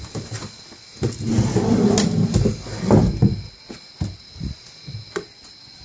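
Handling noise close to the microphone: rustling, scraping and clicks, with a rough scuffle in the middle and a loud knock about three seconds in, over a faint steady high-pitched tone.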